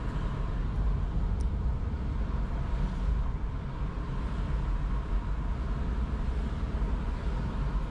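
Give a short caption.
Steady low rumble of engine and tyre noise heard inside a Toyota car's cabin as it drives on a wet road in light drizzle.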